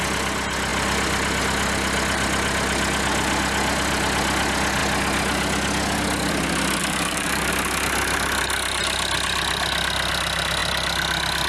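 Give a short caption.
Massey Ferguson 261 tractor's Perkins 3.7L four-cylinder diesel idling steadily.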